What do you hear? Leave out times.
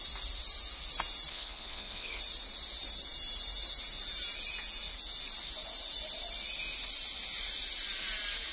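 Chorus of insects: a steady high-pitched trill with a faster, finely pulsing shrill above it, unbroken throughout.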